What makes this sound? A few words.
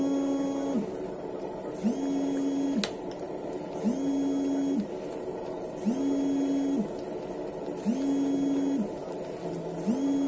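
hooting call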